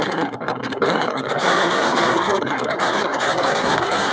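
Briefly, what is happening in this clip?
Strong storm wind buffeting the microphone.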